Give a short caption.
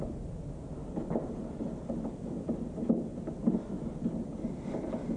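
Steady low rumble of wind on the microphone, with small irregular clicks of a Phillips screwdriver turning a screw out of a ceiling-fan mounting bracket.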